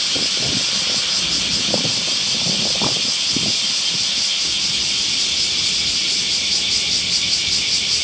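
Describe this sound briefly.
A dense chorus of calling frogs.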